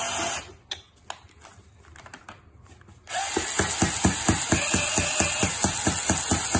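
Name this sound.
drill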